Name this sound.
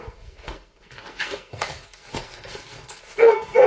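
dog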